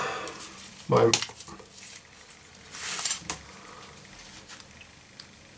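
Handling noise from a steel hunting knife (Hirschfänger): a sudden scraping rattle right at the start that fades over about a second, then light rustles in a quiet room. A short hesitant voice sound comes at about a second in.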